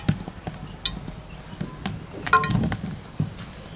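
Wood fire crackling in a mud stove, with scattered sharp pops and snaps. A short pitched call cuts through about two and a half seconds in.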